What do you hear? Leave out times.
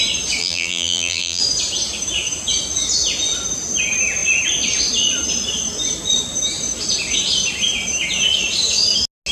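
Oriental magpie-robin singing a long run of varied, whistled phrases, with a steady high insect trill behind it.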